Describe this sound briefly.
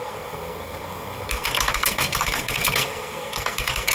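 Typing on a computer keyboard.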